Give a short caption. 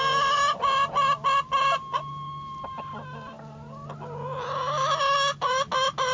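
Chickens clucking and calling in two long runs of repeated pitched calls.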